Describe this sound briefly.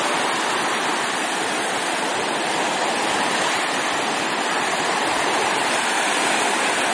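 Steady, loud rush of water: an even wash of noise that holds without rising or falling.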